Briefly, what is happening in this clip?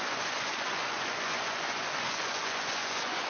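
Heavy rain falling on a tarp overhead.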